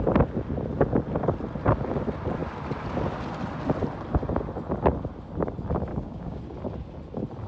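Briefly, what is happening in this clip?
Wind buffeting a handheld microphone outdoors, a continuous low rumble broken by irregular knocks and rustles.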